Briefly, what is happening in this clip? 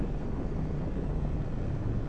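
Hero Xpulse 200 dual-sport motorcycle's single-cylinder engine running steadily under way, with wind buffeting the microphone.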